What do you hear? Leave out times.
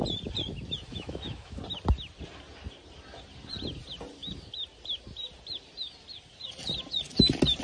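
Newly hatched Pekin ducklings peeping in quick runs of short, high, downward-slurred calls. Handling rustles sound underneath, with two sharp knocks.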